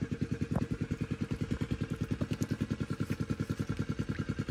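A small engine running steadily at an even chugging rhythm of about ten beats a second.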